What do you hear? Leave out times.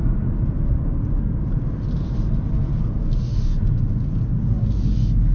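Hyundai Kona N's 2.0-litre turbocharged four-cylinder engine and sport exhaust, with road rumble, heard from inside the cabin while driving in sport mode.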